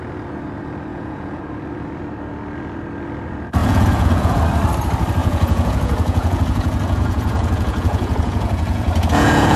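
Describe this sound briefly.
Off-road vehicle engines running, ATVs or a UTV, heard in several sections that cut abruptly from one to the next.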